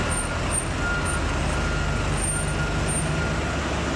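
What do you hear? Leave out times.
Heavy diesel trucks running in slow, queued traffic, with a low engine rumble.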